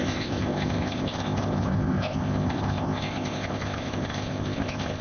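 Heavy diesel engines running steadily: a tracked excavator working with a concrete mixer truck close by.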